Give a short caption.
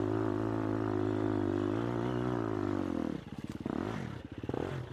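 Enduro dirt bike engine pulling under load up a trail, its pitch rising and dipping with the throttle.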